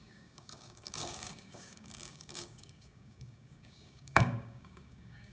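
Kitchen knife sawing into a Raffaello, a crisp wafer ball coated in coconut, on a wooden cutting board: two short bursts of cutting noise, then a single sharp knock about four and a half seconds in.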